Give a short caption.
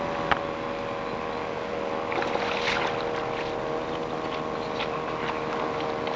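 A steady hum of several held tones that does not change. Over it come brief rustles and knocks.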